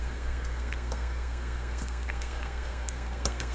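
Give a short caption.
Typing on a computer keyboard: scattered key clicks.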